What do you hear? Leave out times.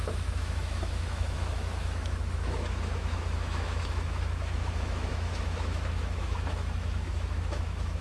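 Steady low rumble of wind on the microphone over an even hiss of wind and sea, with a few faint ticks.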